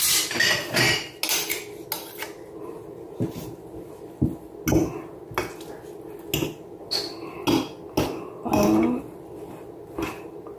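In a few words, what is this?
fork on bowl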